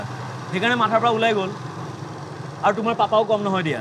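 Small motor scooter engine running steadily as it rides, a low even hum under two short spoken phrases.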